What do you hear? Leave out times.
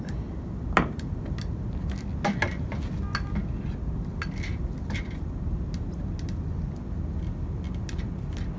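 Scattered light clicks and clinks of Bullworker bow extension cables and handles being fed through and set underfoot.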